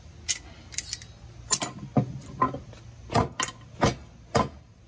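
Hammer blows on chunks of cast iron and slag held on an anvil, knocking the brittle slag off the iron: a run of about a dozen sharp metallic clanks, lighter at first and heavier after the first couple of seconds.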